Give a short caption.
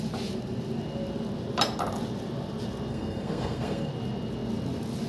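Kitchenware clattering.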